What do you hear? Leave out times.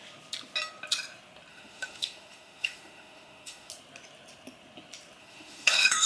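Metal spoon and fork clinking and scraping on a ceramic plate.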